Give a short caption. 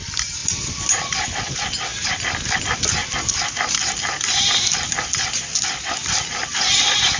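An animal calling repeatedly in the background, with scattered light clicks.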